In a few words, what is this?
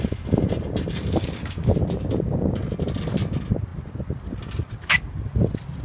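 trolley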